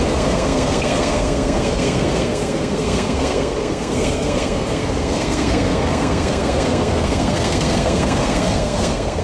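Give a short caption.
Freight train of autorack cars passing close by: a loud, steady rumble with the clickety-clack of wheels over the rails.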